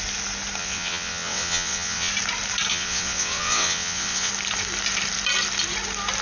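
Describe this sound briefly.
Chopped okra and green chillies sizzling as they fry in oil in a metal pan, stirred with a steel spoon that scrapes and clicks against the pan now and then.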